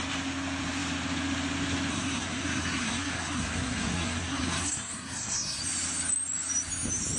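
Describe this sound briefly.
John Deere tractor's diesel engine running steadily as it pulls a bale-collecting trailer, a constant hum with machinery noise.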